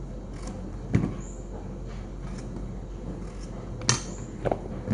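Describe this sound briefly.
Kitchen knife cutting zucchini on a wooden cutting board: irregular short cuts and taps, with a few sharper knocks of the blade and vegetable on the board.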